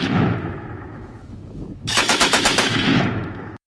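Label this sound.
machine gun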